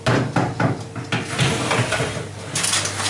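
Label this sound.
baking tray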